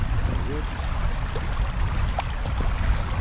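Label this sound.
water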